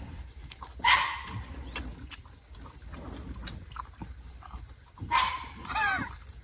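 A dog faintly yelping twice, once about a second in and again near the end, with a few light clicks in between.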